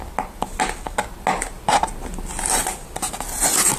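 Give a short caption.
A small cardboard box being opened by hand: scattered sharp clicks and scrapes as the flaps are pulled and torn apart.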